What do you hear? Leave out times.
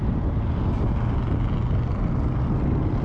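Car driving at highway speed: steady tyre and road noise.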